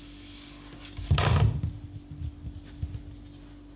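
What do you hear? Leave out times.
Hand handling sounds at a wooden cutting board.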